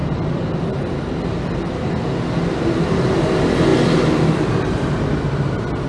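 Street traffic ambience with a steady low rumble; a motor scooter passes, growing louder to a peak about four seconds in and then fading away.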